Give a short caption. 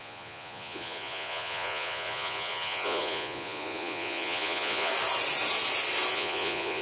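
Electrical wires being pulled through metal ceiling framing, rubbing and scraping against it in a continuous rasp broken by sharper scrapes.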